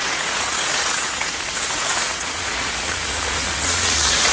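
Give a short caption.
Heavy rain falling on wet pavement, a steady hiss that grows brighter or duller abruptly a few times.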